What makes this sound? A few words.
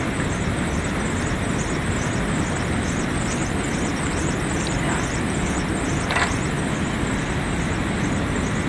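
ambient noise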